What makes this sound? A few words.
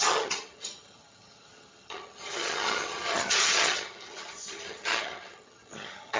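arc welder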